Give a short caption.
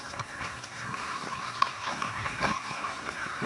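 Footsteps crunching and crackling through frozen leaf litter and thin snow, with small clicks throughout.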